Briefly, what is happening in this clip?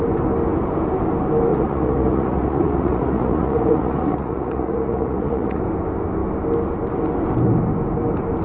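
Mini pirate ship amusement ride running, its drive machinery giving a steady mechanical hum with a constant whine as the boat swings.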